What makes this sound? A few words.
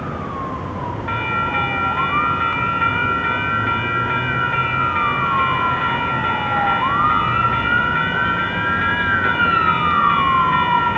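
siren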